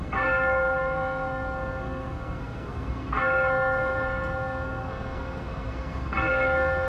E 43rd St, New York, NY, USA - Church of Saint Agnes, Midtown
Sound from the Church of Saint Agnes at 10 AM in Midtown, Manhattan.
1 April 2022, 10:00